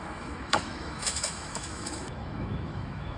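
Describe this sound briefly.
Low wind rumble on the microphone.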